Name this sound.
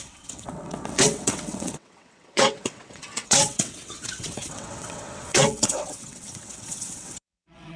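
knocks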